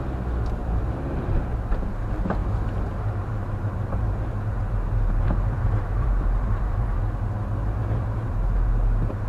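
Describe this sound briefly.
A car driving along a city street, heard from inside: a steady low engine and road rumble.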